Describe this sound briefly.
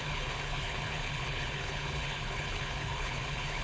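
Fighter jet cockpit noise in flight: a steady low engine and airflow drone with several constant whining tones above it, unchanging throughout.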